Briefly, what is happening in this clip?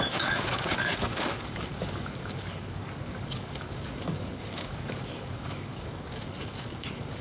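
Mostly near silence.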